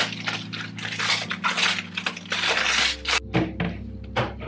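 Plastic bag crinkling and rustling as a clear hard-shell laptop case is pulled out of it, then a few sharp clicks of the plastic case being handled and fitted onto the laptop.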